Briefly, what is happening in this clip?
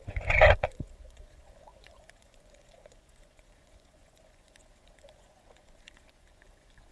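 Muffled underwater ambience heard through a camera's waterproof housing: a faint steady hum and scattered small clicks.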